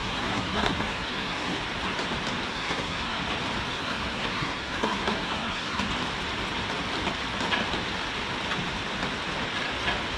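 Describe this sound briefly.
Heavy rain falling steadily: a continuous hiss with many scattered drip taps throughout.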